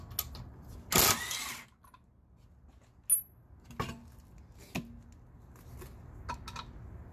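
Ingersoll Rand 20-volt brushless cordless impact wrench hammering for about half a second as it spins out a wheel bolt. Several light metallic clinks follow as the bolt and tools are set down on the ground.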